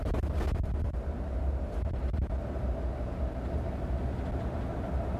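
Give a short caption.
Cabin noise of a Neoplan Tourliner coach cruising at motorway speed: a steady low drone from the diesel engine and the road.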